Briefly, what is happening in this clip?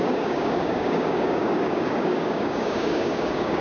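New York City subway train pulling into an underground station and slowing to a stop.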